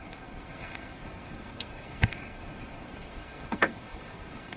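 A few sharp clicks and knocks from fishing tackle being handled in a small boat, over a faint steady hiss: a light click, a louder knock about halfway through, then a quick pair about a second and a half later.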